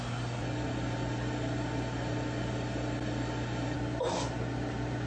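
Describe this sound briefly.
Steady low mechanical hum of a small room, even throughout.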